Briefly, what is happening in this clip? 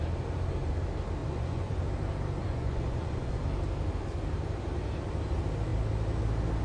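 Cessna light aircraft's piston engine and propeller droning steadily, heard inside the cabin together with the rush of airflow, on approach to land.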